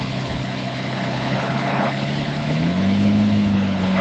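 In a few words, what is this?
truck engine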